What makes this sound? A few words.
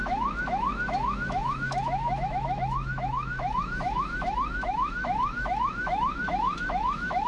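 siren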